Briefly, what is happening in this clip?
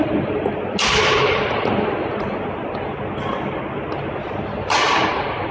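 Badminton rackets striking a shuttlecock.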